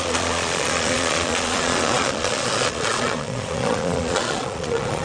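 Jeep Wrangler TJ engine running steadily under load as the Jeep drives through deep mud and water, with a few sharp clicks over it.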